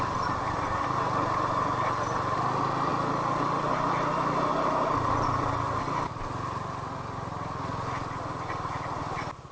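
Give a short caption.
TVS Apache RTR 200's single-cylinder engine running as the motorcycle is ridden, heard over steady rushing noise.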